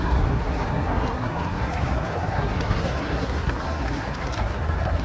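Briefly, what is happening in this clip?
Steady low drone of a Rhine river ship's diesel engine passing on the river, mixed with water splashing and lapping at the riverbank.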